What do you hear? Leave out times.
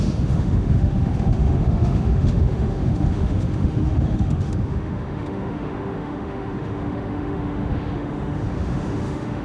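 Wind buffeting the microphone over the low drone of a ro-ro car carrier and its tugboats on the water, with a faint steady hum.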